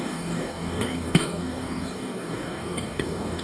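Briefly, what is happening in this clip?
Steady low hum with a handful of short, sharp metallic clicks and knocks.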